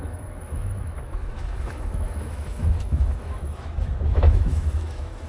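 Tesla Cybertruck rolling along a rutted sandy dirt trail, heard from a camera mounted on the outside of its body: a steady low rumble of tyres and wind, with a few knocks from bumps, loudest about two and a half and four seconds in.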